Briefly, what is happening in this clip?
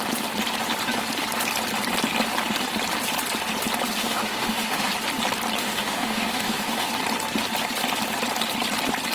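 Steady rush of falling water from a waterfall, an even, unbroken wash of sound.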